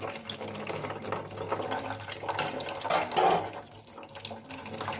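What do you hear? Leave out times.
Kitchen tap running into a plastic mesh strainer over a steel sink, splashing through dragon fruit pulp as it is rubbed to wash out the seeds.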